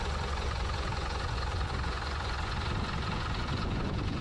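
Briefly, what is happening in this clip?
Hino 300 truck's four-cylinder diesel engine idling steadily with a knocking diesel clatter, heard close up with the cab tilted forward and the engine bay open.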